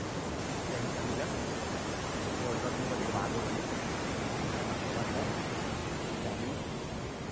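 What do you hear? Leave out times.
Steady rushing of a fast mountain river, an even roar of water with no rhythm or breaks.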